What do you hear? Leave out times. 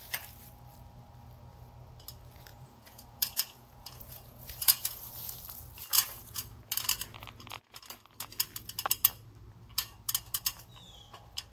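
Scattered sharp clicks and knocks from handling a plastic jug and climbing a ladder, over a low steady rumble.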